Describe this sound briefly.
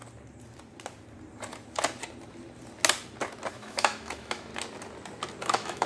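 Clear plastic blister packaging and cardboard of a Pokémon card collection box being handled and opened: irregular clicks, crackles and rustles.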